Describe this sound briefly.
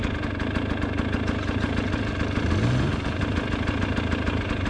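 A machine or motor running steadily.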